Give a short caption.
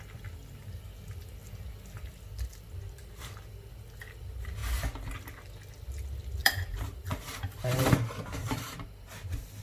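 Chopsticks and a metal spoon clinking and scraping against ceramic bowls as sliced beef is tossed in its marinade.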